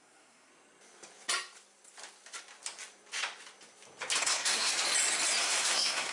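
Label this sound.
garage door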